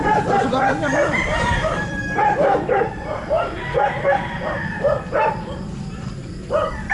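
Several gamecocks crowing and clucking, their calls overlapping one after another.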